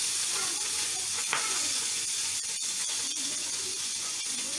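Pabda fish shallow-frying in hot oil in a pan, a steady sizzle, with a few light clicks and scrapes of a metal spatula turning the fish.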